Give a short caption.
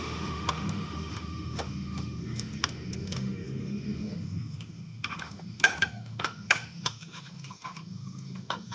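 Screwdriver and bolts clicking against metal as the electric bike controller's mounting bolts are undone.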